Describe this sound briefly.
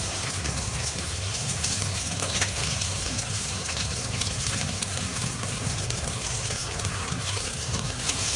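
Previously boiled chicken pieces and minced garlic frying in hot oil in a nonstick pan. A steady sizzle with fine crackling.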